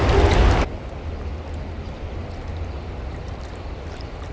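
High water rushing through a nearly wide-open dam, a steady hiss with a low rumble. A louder rush with heavy rumble cuts off abruptly under a second in, and the flow continues more quietly after that.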